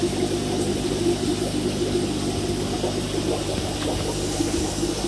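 Aquarium filter pump running steadily, a low motor hum under the sound of water moving and churning.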